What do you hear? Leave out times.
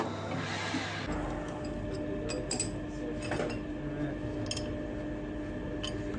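Sharp metallic clicks and clinks from a chuck key and steel tools working a lathe's four-jaw chuck, which holds a tie-rod ball joint.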